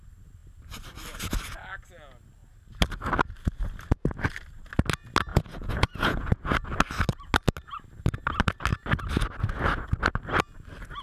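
Brown pelican beating its wings right over a GoPro. From about three seconds in there is a rapid, irregular run of knocks and thumps as wings and bill buffet and strike the camera.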